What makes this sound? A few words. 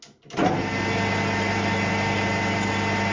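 lathe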